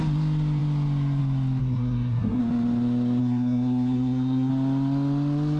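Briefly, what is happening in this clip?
Yamaha MT-09's three-cylinder engine through an Akrapovic exhaust, heard from on board while riding: the pitch climbs steadily under throttle and falls away as the bike slows, several times over, with brief dips where the throttle is closed or a gear is changed. A steady rush of wind and road noise sits underneath.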